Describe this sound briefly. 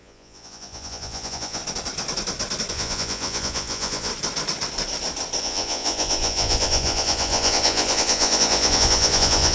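Aster gauge 1 live-steam model of a class 52 locomotive running past close by.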